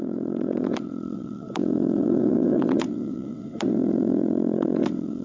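Audio sonification of the light curve of the star KIC 7671081B: a steady, low, engine-like droning hum with several overtones that swells and dips every couple of seconds, punctuated by sharp clicks.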